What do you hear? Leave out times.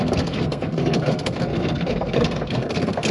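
Heavy rain of very large raindrops, not hail, falling in a dense steady patter of drops hitting close by.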